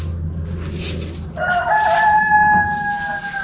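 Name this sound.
rooster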